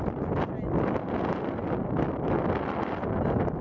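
Loud wind buffeting the microphone.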